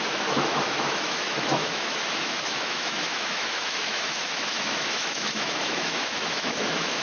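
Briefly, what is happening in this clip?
Heavy rain pouring steadily.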